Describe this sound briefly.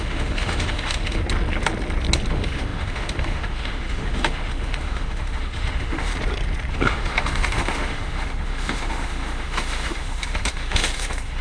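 Mountain bike ridden over a dry dirt and stony trail: a continuous crackling rumble of tyres on dirt, with frequent clicks and knocks as the bike jolts over the ground.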